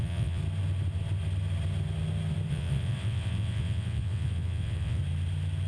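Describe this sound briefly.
Tunnel-hull race boat's engine running loud and steady at high revs under way.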